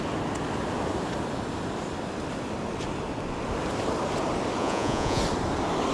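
Ocean surf washing up the beach, with wind buffeting the microphone: a steady rushing noise.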